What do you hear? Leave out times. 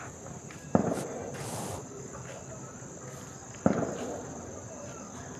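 Handling noise from hands working through a dog's fur to pick off ticks close to the phone.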